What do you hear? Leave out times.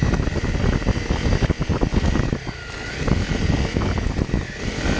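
Honda CRF250 Rally's single-cylinder four-stroke engine running under throttle as the bike is ridden along a muddy dirt track, heard from a helmet-mounted camera.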